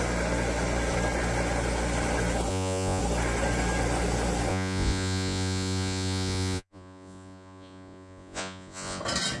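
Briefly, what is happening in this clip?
Homebuilt CNC plasma table cutting steel plate.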